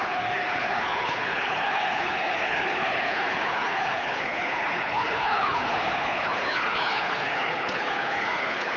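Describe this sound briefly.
Spectators in a large sports hall talking and calling out all at once: a steady hubbub of many overlapping voices, with a few high shouts standing out now and then.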